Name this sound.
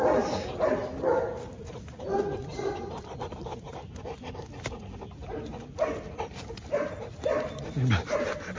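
dog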